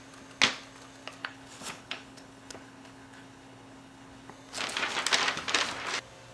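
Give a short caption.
Sheets of paper being handled and rustled: scattered sharp crackles and clicks.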